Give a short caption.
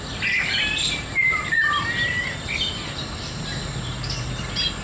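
A flock of scaly-breasted munias calling.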